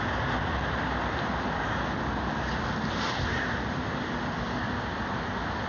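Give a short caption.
Steady outdoor rushing noise with no clear single source.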